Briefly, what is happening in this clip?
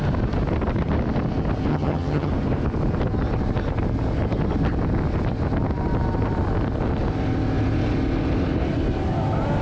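Inflatable motorboat running at speed, its engine a steady low drone under heavy wind buffeting on the microphone and the rush of spray off the hull.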